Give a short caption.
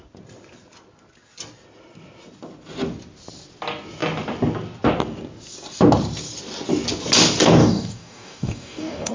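Irregular knocks, scrapes and rattles from handling a metal drywall T-square and a tape measure against propped-up drywall sheets while a sheet is measured and marked.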